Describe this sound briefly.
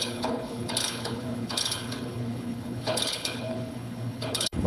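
Ratcheting wrench tightening a clamp nut on a steel clamp bar.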